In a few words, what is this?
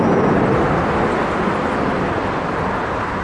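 jet aircraft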